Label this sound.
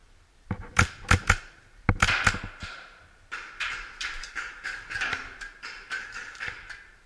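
paintball marker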